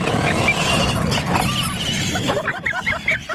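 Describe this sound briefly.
Radio-controlled monster truck running on a dirt track.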